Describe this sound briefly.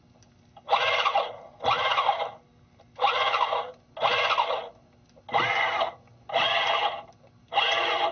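Electric shift actuator motors on the yacht's shift-cable unit whirring in short runs.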